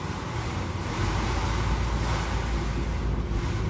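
Wind buffeting the microphone: a steady low rumble with a hiss over it, growing stronger about a second in.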